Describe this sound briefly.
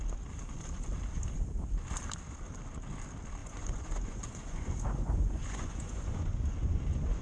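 Wind buffeting the microphone of a bike-mounted camera as a mountain bike descends a dirt and gravel trail at speed, a steady rumble. Scattered sharp clicks and rattles from the bike and its tyres on the rough ground run through it.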